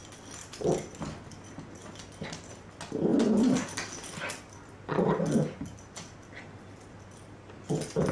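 A small dog making short, low vocal noises in about four bursts while mouthing and shaking a plush toy.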